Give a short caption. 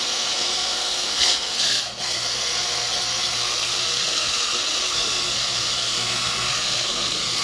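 Power drill spinning a paddle mixer in a pail of paint, running steadily while a touch of grey is blended into white paint.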